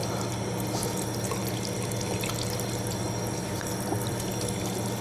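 Water running steadily from a tap onto a foot being washed and rubbed by hand over a basin, with one faint click a little over halfway through.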